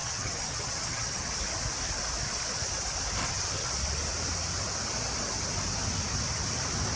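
Shallow stream running over rocks, a steady rushing of water, with a constant high-pitched hiss above it.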